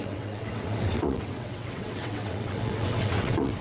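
Butcher's cleaver chopping meat on a wooden log chopping block: two heavy strikes, about a second in and near the end, over a steady low hum.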